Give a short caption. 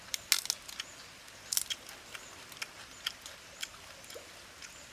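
Grilled prawn shells cracking and snapping as they are pulled apart and peeled by hand.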